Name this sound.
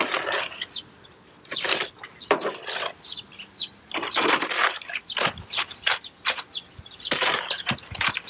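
shovel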